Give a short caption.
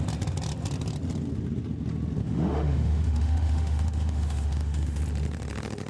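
Off-road vehicle engines revving and running, their pitch climbing and falling. The sound changes abruptly a few times, like cuts between shots.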